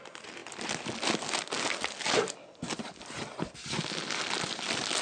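Clear plastic bags around bundles of yarn skeins crinkling as they are handled and shifted in a cardboard box. The crinkling starts about half a second in and goes on in irregular rustles.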